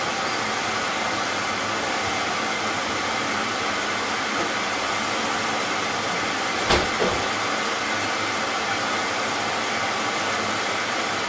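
Hoover Dynamic Next washing machine taking in water for the prewash: a steady rushing hiss with a faint hum, while the drum stays still. There is a single thump about six and a half seconds in, and the fill cuts off suddenly near the end.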